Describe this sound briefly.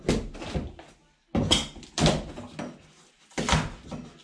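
Hand demolition of a wooden-framed interior wall: heavy, irregular blows and thuds as studs and board panels are knocked apart.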